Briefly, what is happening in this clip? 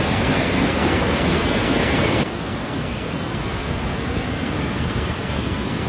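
Flash-flooded Sainj river rushing past, a steady heavy noise of water.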